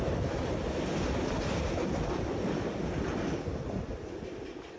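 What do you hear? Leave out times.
A train gives one short horn blast as it approaches.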